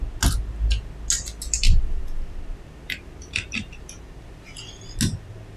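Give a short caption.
Small sharp clicks and taps, irregular, of a precision screwdriver and small metal parts against an opened iPhone 7's frame and display assembly during a screen replacement.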